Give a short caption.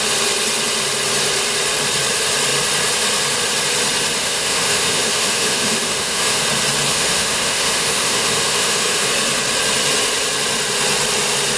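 Cuttronix CM-10S3 core drill, a 3.0 kW 230 V single-phase motor, running steadily under load as its 200 mm core bit cuts into a concrete block.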